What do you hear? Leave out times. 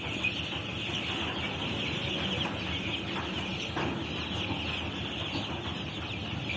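A large flock of young chicks peeping without pause, a dense high-pitched chorus.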